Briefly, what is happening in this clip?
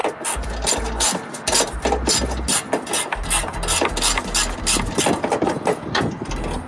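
Socket ratchet wrench clicking in quick, uneven runs as it turns a bolt under a truck's headlight.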